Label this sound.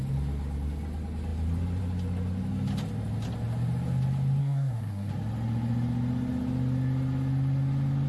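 car engine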